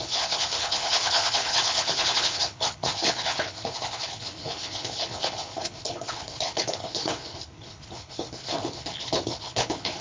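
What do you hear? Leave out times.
Shaving brush swirled over a lathered face.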